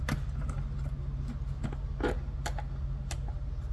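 Irregular small clicks and ticks of fingers and a small screw being fitted into the plastic housing and circuit board of a Subaru SVX instrument cluster, over a low steady hum.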